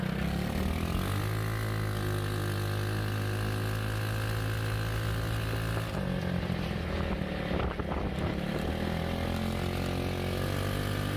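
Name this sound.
go-kart engine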